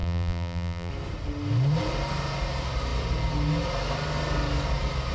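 2003 Ford Thunderbird's 3.9-litre V8 engine accelerating, its pitch sweeping up sharply about two seconds in, then running on steadily under load.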